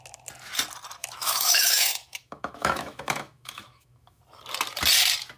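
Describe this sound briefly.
Glass marbles, metal crown bottle caps and plastic bottle caps clattering and clinking into a plastic mixing bowl as each bowlful is tipped in.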